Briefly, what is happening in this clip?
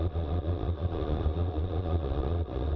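Wind rushing over the microphone of a camera on a moving bicycle, a steady low rumble with a hiss above it.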